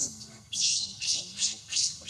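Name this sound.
monkey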